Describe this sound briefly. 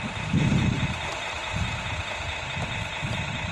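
Radio-controlled tracked loader running: a steady high whine with low rumbling surges as it drives and pushes dirt.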